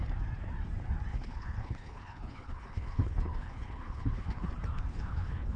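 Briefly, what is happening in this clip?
Norco Aurum downhill mountain bike descending a rough trail at speed: wind buffeting the camera microphone as a steady rumble.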